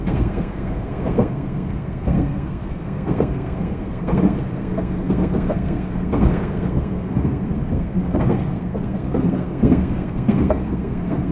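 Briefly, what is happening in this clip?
Meitetsu 1000 series Panorama Super electric train running along the line. It makes a steady rumble with a low hum and frequent irregular knocks and clicks from the wheels on the track.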